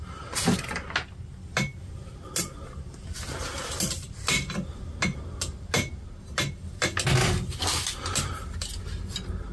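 Irregular sharp clicks and taps of bare copper lead ends and multimeter probe tips touching the metal terminals and nickel strips of a lithium-ion battery pack, with the loudest cluster about seven seconds in.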